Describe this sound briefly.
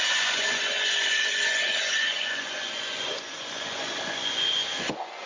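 Dyson V11 Torque cordless stick vacuum running on boost mode as its motorised brush head is pushed over a rug: a steady high whine over a rushing hiss.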